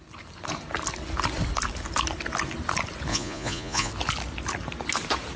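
English bulldog chewing and smacking on a mouthful of treats: a string of short, irregular wet clicks, with one sharper click about four and a half seconds in.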